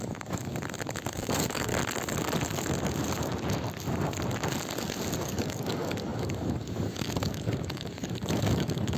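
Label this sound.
wind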